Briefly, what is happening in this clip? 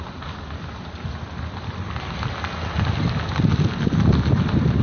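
Car running at low speed, a steady low hum of engine and road noise.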